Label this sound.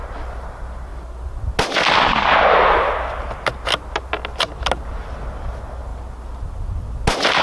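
rifle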